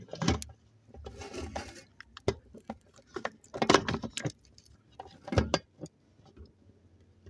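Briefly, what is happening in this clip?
A string of separate metallic clinks and knocks from an aluminium pressure cooker's lid being fitted and closed.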